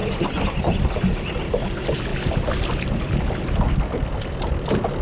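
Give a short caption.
Water lapping and slapping against a small boat's hull.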